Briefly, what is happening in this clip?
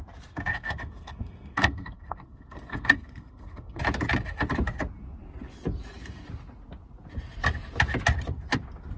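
Irregular sharp plastic clicks and rattles from the BMW X5's gear selector and handbrake switch trim being handled and fitted: the new switch's wiring connector plugged in and the selector surround pressed into the centre console.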